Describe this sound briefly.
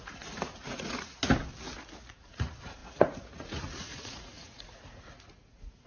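Plastic shrink wrap being torn and crumpled off a cardboard Optic trading-card mega box, crackling irregularly, with a couple of sharp knocks as the box is handled.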